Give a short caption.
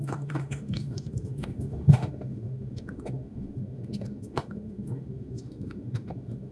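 Crunching and crumbling of a powder reform made with fizzy water as it is crushed, a run of irregular crackles and snaps with a few louder cracks, over a steady low hum.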